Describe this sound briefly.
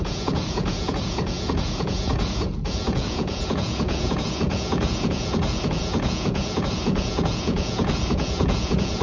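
Canon PIXMA iP8750 inkjet photo printer printing a sheet.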